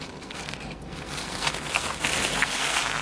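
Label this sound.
nose blowing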